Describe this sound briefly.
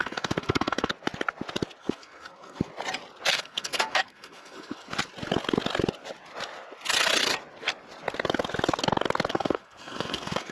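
Small hatchet chopping into a wooden mallet blank on a stump.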